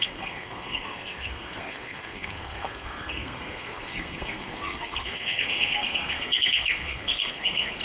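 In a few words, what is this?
insect and birds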